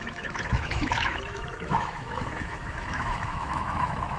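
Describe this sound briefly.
Water rushing and bubbling continuously.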